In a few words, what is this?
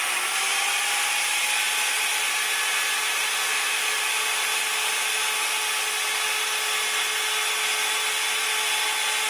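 router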